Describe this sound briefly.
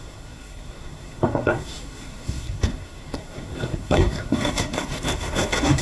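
Flat metal tool scraping rust from inside the steel barrel of an old bike pump: a few knocks.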